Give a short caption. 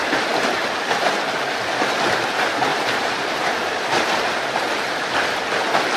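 Creek running high with storm water: muddy water rushing and splashing over rocks in a steady, unbroken rush.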